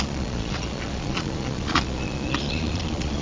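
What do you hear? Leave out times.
Brief high bird chirps and scattered small clicks over a steady low background rumble.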